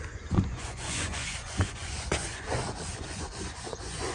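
A rag rubbed back and forth over rubber (EPDM) roofing membrane, a faint scratchy scrubbing as the seam area is wiped down to take seam tape, with a few light knocks.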